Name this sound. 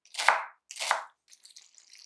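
knife chopping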